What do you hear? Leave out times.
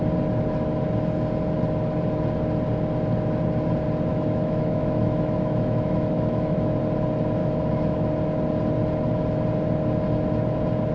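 Steady hum and fan noise of a running Tektronix 4054A vector graphics computer, several unchanging tones over a low whir.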